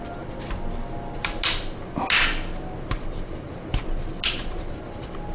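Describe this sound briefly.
Bottom cover of a Dell XPS 15 being pried off along its seam with a pry tool.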